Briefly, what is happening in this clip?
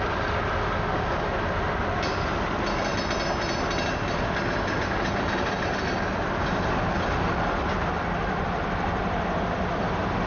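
Slow freight train rolling past: a CSX autorack car's steel wheels rumbling on the rails.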